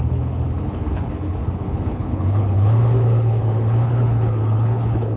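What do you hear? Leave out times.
Four-wheel drive's engine running under load as it drives over soft beach sand, a steady low drone.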